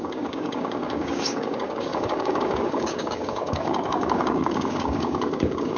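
Small home-built live-steam toy car running across a wooden floor: its little steam engine chatters with a fast, steady stream of exhaust puffs.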